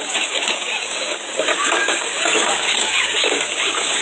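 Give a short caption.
Scale RC rock crawlers driving through a muddy, water-filled ditch, with knocks and clatter as they climb over rocks. People talk in the background.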